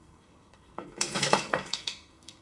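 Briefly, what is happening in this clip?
Small plastic clicks and rattles from the removed motor and gear unit of a Philips AquaTouch shaver being handled and worked in the fingers.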